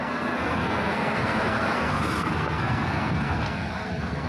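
Diesel truck pulling a tipper semi-trailer driving past close by, its engine growing louder, staying loud through the middle and easing off near the end.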